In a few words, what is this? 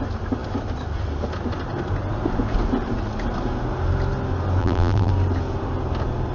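car engine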